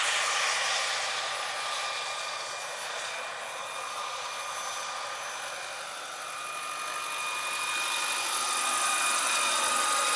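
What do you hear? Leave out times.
Turbine-powered RC scale EC135 model helicopter in flight: a steady high turbine whine under the rush of its rotors.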